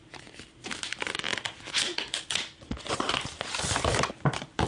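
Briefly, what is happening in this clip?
Apple Watch packaging being unboxed by hand: paper tear strips and wrappers ripping and crinkling, with irregular clicks and taps as the box and its contents are handled.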